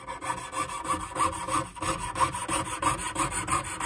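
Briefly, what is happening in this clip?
Jeweller's piercing saw cutting through brass sheet.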